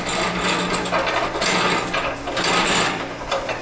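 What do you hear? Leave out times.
A wall-mounted coil spring compressor being cranked down on a Ford F-150 front strut, compressing its coil spring. There are repeated metallic clicks and knocks from the mechanism over a steady low hum.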